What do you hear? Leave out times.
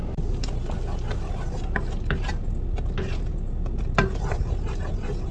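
Wooden spatula stirring thick cooking strawberry paste in a nonstick pan: soft scraping with a few light knocks of wood against the pan.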